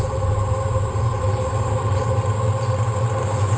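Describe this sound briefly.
Helicopter flying overhead: a steady low rotor chop and engine drone.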